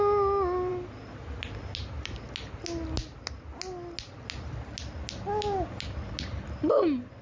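A baby's drawn-out coo fades out about half a second in. Then comes a run of sharp clicks, about four a second, with the baby's short coos between them and a louder, falling baby squeal near the end.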